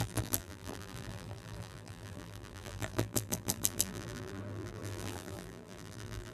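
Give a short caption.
Opened tin can knocked repeatedly against a foam tray to shake wet cat food out of it.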